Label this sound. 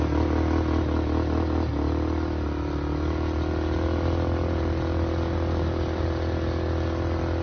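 ATV engine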